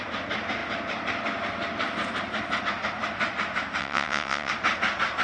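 Steam locomotive pulling a train, its exhaust chuffing in an even rhythm of about five beats a second that grows louder as it approaches.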